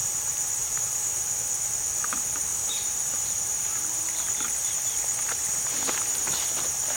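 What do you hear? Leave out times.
Crickets or other insects chirring steadily in a high-pitched drone, with a few faint short clicks and chirps scattered through it.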